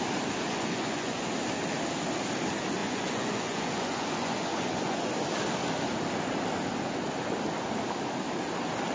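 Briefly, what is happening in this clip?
Ocean surf: small waves breaking and foaming up the wet sand in a steady rush.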